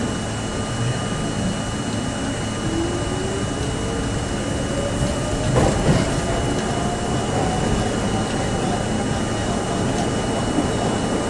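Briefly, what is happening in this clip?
New York City Subway C train pulling out of a station and picking up speed through the tunnel.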